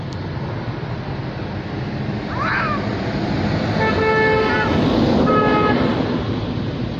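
A vehicle horn sounds twice, a longer toot about three and a half seconds in and a shorter one about five and a half seconds in, over a steady rumble of traffic that swells briefly around the second toot. A brief high chirp sweeps up and down about two and a half seconds in.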